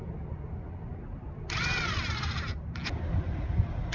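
Cordless drill driving a small screw into a wooden post: one run of about a second, its motor whine rising then falling in pitch as it bites, then two short blips of the trigger.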